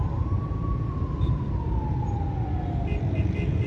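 A siren wailing once: its pitch rises quickly at the start, then falls slowly over about three seconds and fades out. Underneath is a steady rumble of road traffic.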